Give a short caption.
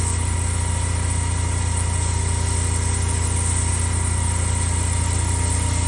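Kubota utility vehicle's engine idling steadily, with the hiss of water spraying from a sprayer's nozzles.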